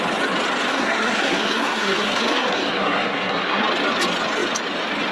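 Steady din of a cereal-ball production line's machinery running, an even rushing noise that does not change, with a couple of faint short clicks about two-thirds of the way through.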